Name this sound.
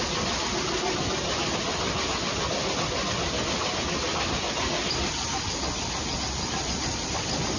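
steam locomotive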